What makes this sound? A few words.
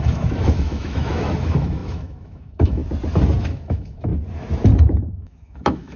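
pickup truck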